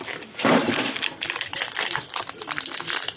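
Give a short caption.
Foil trading-card pack wrappers crinkling and tearing as the packs are ripped open and the cards handled, giving an uneven run of crackly rustles and small clicks.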